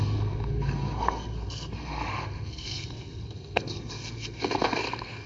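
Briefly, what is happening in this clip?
Compacted lumps of baking soda being crushed and crumbled between the fingers: a dry, gritty scraping and crunching.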